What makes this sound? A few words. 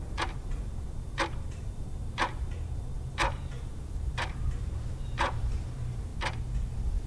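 clock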